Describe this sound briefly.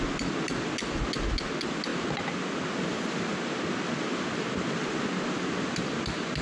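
Tent stakes being hammered into stony ground: a quick run of about a dozen sharp, evenly spaced blows.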